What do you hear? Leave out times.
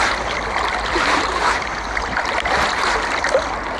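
River water rushing and lapping close by, a steady wash broken by many small irregular splashes and gurgles.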